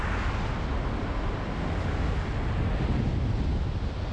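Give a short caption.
Steady rushing road noise from a car driving on a wet road.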